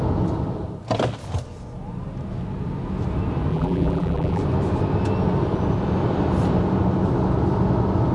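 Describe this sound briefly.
Cabin noise of a Nio EL6 electric SUV accelerating hard from a standstill: tyre and road rumble builds quickly, with a faint rising electric-motor whine.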